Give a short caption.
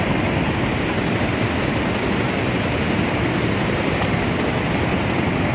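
Steady rushing of water spilling over the long edge of a fountain cascade into a pool, an even noise without pauses.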